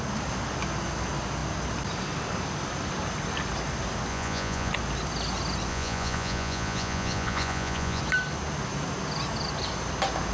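Evening outdoor ambience: a low steady rumble under a thin, steady high insect drone, with small chirps coming and going. A sharp click right at the start as a beer bottle cap is pried off, and a few faint knocks later on.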